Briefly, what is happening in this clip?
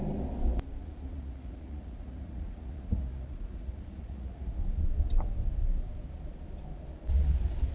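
Motorhome driving on the road, heard from inside the cab as a steady low rumble of engine and tyres.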